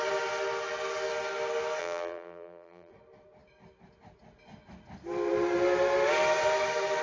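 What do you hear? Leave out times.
Steam whistle of 1907 Baldwin 0-6-0 locomotive No. 58 blowing four multi-toned blasts, long, long, short, long, the standard signal for a road grade crossing. After the last blast the train is heard more quietly as it runs past.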